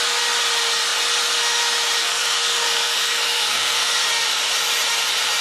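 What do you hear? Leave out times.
Die grinder running at a steady high-speed whine with a half-inch Saburrtooth tapered flame bit, burring into the wood of a bear carving to rough out an eye. The motor's whine holds one pitch throughout, over the hiss of the bit cutting wood.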